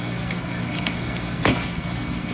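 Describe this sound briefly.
A fork clicking and tapping irregularly against a plastic mixing bowl as it works through raw ground-meat meatloaf mixture, over a faint steady hum.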